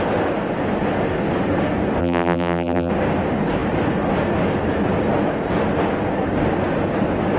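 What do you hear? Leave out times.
R68 subway train running over a steel bridge, heard from inside the front car: a loud, steady rumble of wheels on rails, with scattered clicks from the track.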